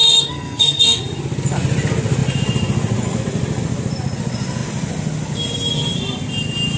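A vehicle horn honks twice, a loud toot of about a second and then a short one, over the steady low running of passing motorcycle and street traffic.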